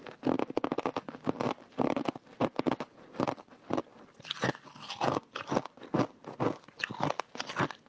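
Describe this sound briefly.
Crushed white ice being bitten and chewed close to a clip-on microphone.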